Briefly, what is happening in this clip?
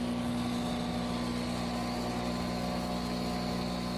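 Broom-handle rounding machine running, its rotary cutter heads shaving square wooden stock into round sticks: a steady motor hum with a high whine over a constant rush of cutting.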